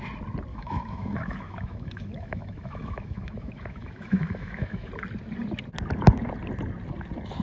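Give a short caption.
Muffled underwater water noise as swimmers move through the water: a low rushing and bubbling, broken by irregular knocks and clicks.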